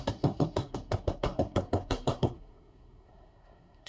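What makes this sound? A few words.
ink pad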